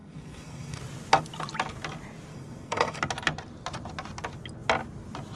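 Irregular small splashes and light clicks of a plastic car handle being moved about in a tray of water, rinsed after a sodium persulfate bath has stripped its chrome plating.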